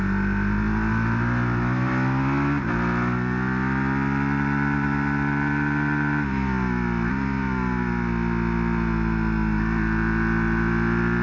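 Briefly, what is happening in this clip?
Ducati 1299 Panigale S's 1285 cc Superquadro V-twin at full track pace, revving up and down as the bike brakes into corners, blips down through the gears and drives back out. The engine note rises and falls over and over, with sudden pitch steps at each gear change.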